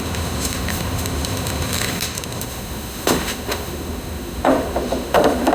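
Hands working PVC plumbing fittings: plumber's tape being wrapped onto the threads of PVC caps and a cap being fitted, giving a sharp click about two seconds in and a few light plastic knocks in the second half, over a steady low hum.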